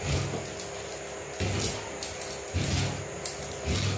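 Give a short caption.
Peeled elephant foot yam being cut by hand against an upright cutting blade.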